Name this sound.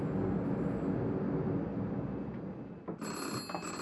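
telephone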